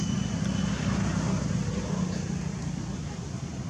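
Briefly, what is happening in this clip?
A steady low rumble of outdoor background noise that slowly fades.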